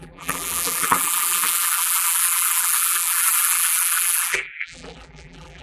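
A long draw on a dual-coil rebuildable dripping atomizer (MSM Tech Phoebe RDA) with its side and bottom airflow half open: a steady hiss of air and firing coils for about four seconds, which stops abruptly, then a softer, fading hiss as the vapour is exhaled. At this airflow setting the draw is still a little turbulent.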